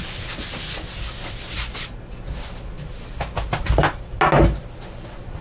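Long wooden soba rolling pin rubbing and rolling over soba dough on a wooden board, with hands sliding along the pin. There are a few light taps, and a louder wooden knock about four and a half seconds in as the pin drops from the dough onto the board.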